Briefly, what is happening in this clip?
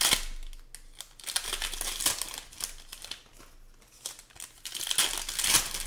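Foil trading-card pack wrappers being torn open and crinkled by hand, in irregular bursts of crackling.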